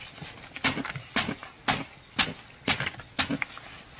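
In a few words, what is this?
knife chopping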